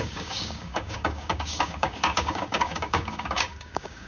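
Handling noise: a run of irregular light clicks and taps with some rustling as the camera is moved about by hand.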